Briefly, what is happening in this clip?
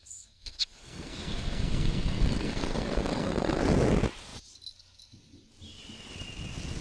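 Fluffy makeup brush worked against the microphone.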